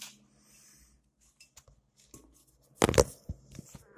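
Electrician's pliers and other hand tools being picked up and handled, with a few faint clicks, then a loud clatter of knocks about three seconds in and two or three sharp clicks after it.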